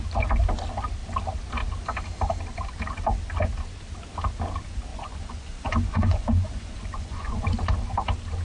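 Choppy water lapping and slapping against a kayak's hull: irregular small splashes and knocks over a steady low rumble.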